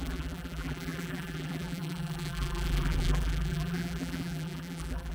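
A motor vehicle's engine passes by, rising about two seconds in, loudest around three seconds, then fading, over the murmur of street voices.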